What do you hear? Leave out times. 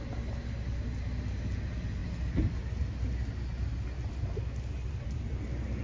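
Lake water lapping and splashing steadily against the pier posts and a moored boat, over a steady low hum.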